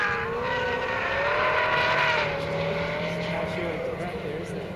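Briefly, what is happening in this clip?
Modified GTS sedan's V8 engine heard at a distance, its note rising and falling as the car is driven sideways.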